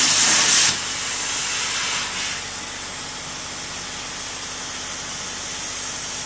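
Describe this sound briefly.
Plasma cutter on a CNC table cutting steel plate.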